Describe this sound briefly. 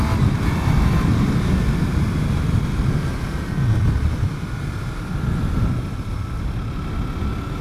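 2017 Kawasaki Z300's parallel-twin engine pulling away and accelerating up through the gears.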